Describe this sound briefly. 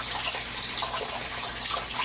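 Peahens pecking dog-food kibble from a stainless steel bowl: irregular quick clicks and taps of beaks on food and metal, over a steady high hiss.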